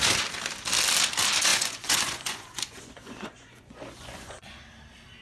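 Cardboard toy box being handled and turned over: a run of rustling, crinkling noises for about three seconds, fading to faint rubbing near the end.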